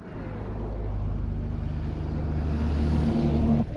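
Small motorcycle engine running close by at a steady pitch, growing a little louder, then cutting off suddenly near the end.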